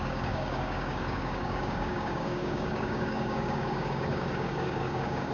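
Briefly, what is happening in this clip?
Ford F550's 6.7-litre Power Stroke turbo diesel V8 running steadily.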